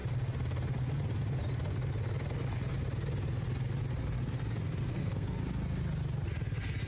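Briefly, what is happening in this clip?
Motorcycle engine running steadily at low speed as it is ridden slowly through stopped traffic.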